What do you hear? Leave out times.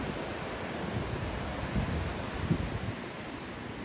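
Ocean surf: waves breaking and washing in, a steady rushing noise. Irregular low gusts of wind rumble on the microphone.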